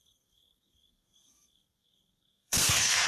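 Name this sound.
rifle shot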